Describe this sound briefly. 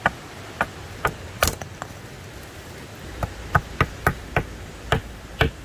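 Knife blade chopping into a dry branch laid across a rock.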